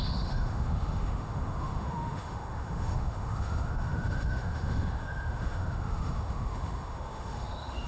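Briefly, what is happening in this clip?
A steady low rumble with a distant siren wailing slowly up and down, and a few short bird chirps.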